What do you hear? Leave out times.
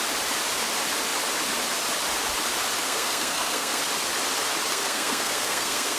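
Steady rush of a waterfall.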